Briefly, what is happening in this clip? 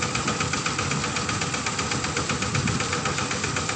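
Kubota ZT140 walking tractor's single-cylinder diesel engine running steadily while the tractor is driven, its firing strokes coming as a fast, even beat.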